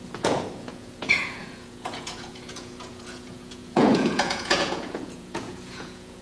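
A few scattered knocks and thumps, the loudest a sharp hit about three and a half seconds in, over a steady low hum.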